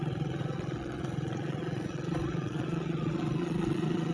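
Motorcycle engine running steadily at cruising speed with an even hum.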